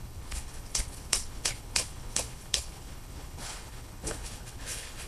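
Spinning-reel handle knob being turned on its shaft to work fresh oil in, giving a run of light, regular clicks about two or three a second that thin out and grow fainter after a couple of seconds. A soft bump right at the start.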